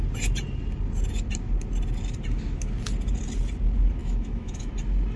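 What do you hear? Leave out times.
Large tailor's shears cutting through cloth along chalk lines: repeated short snips of the blades closing, in irregular runs, with a steady low hum underneath.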